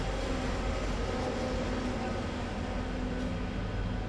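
CSX freight train passing close by: the diesel-electric locomotive's engine runs loud and steady over the noise of the wheels on the rails as the first double-stacked intermodal container cars roll past.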